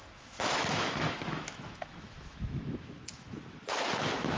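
Two Xplode Superbella firecrackers going off about three seconds apart, each a sharp bang tailing off over about half a second, with a couple of small sharp pops between them.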